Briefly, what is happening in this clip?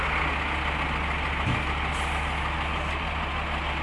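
Diesel engine of heavy earthmoving machinery running steadily with a deep, even hum.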